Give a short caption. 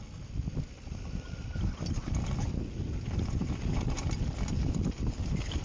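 Mountain bike descending a rough dirt-and-rock trail at speed: tyres rumbling over the ground with constant rattling and clattering from the bike, and wind buffeting the microphone.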